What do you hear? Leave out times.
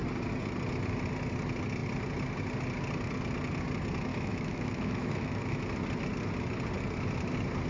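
Engine of an off-road vehicle running steadily under way, heard from inside the cab.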